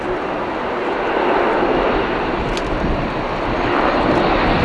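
Airbus A400M Atlas flying past, its four Europrop TP400-D6 turboprop engines and propellers running as a steady noisy sound with a faint held tone. It gets louder about one and a half seconds in and again near the end.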